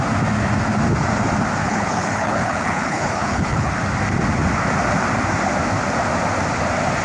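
Storm wind blowing, buffeting the microphone with irregular low thumps over a steady rushing noise.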